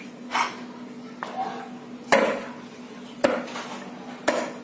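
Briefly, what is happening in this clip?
Cleaver chopping and mincing softshell turtle meat on a chopping block: about ten sharp chops, unevenly spaced.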